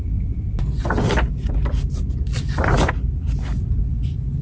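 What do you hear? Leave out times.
Soft rustling and handling noises of a book's paper pages and clothing moved at a desk.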